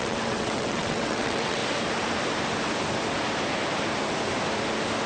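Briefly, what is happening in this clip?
Wind buffeting the microphone at road speed over a KTM 300 EXC TPI two-stroke enduro engine under way.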